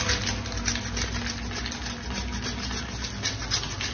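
Handheld fine rasp grater scraping a block of cheese, a faint rasping in short repeated strokes.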